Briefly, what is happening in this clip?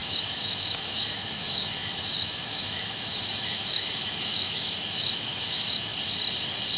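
Night chorus of crickets.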